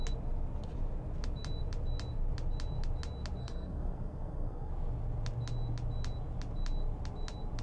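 Rapid button presses on a Minn Kota i-Pilot Micro Remote, each giving a sharp click and a short high beep, as the trolling motor's speed is stepped up. The presses come in two quick runs of about five a second, with a pause of about two seconds between them, over a low steady hum.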